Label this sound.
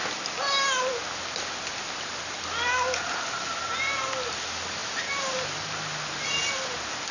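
cat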